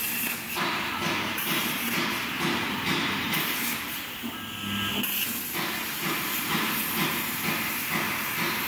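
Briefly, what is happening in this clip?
CNC plasma cutter's torch, running at 63 A, cutting carbon steel plate.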